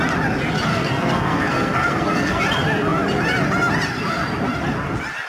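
A large flock of geese honking, with many short calls overlapping without a break.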